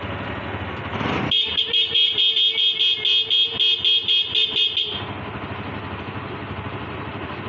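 A two-wheeler's horn beeping in rapid short blasts, about four a second for some three seconds starting about one and a half seconds in, over a motorcycle engine idling steadily.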